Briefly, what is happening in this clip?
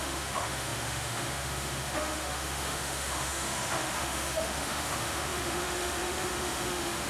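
Komatsu PC160LC hydraulic excavator's diesel engine running steadily under load.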